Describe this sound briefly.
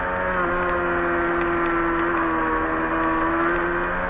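Sport bike engine heard from an onboard camera, its revs rising and falling through a run of bends, with a few sudden drops in pitch.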